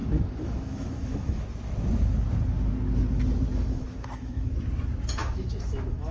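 Steady low drone of a paddle boat's engine, with one sharp click about five seconds in.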